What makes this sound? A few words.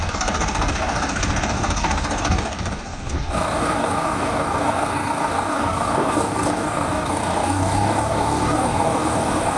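tractor engine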